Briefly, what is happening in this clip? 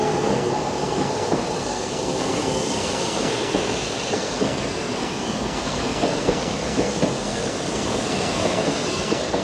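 Shinkansen bullet train moving along the platform.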